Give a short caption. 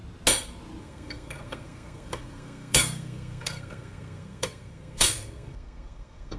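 Hammer blows, metal on metal, driving the lower steering head bearing out of a motorcycle's steering head. There are about a dozen sharp strikes.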